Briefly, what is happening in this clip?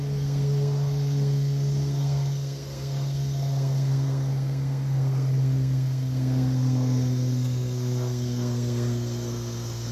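An engine drone whose steady pitch sinks slowly.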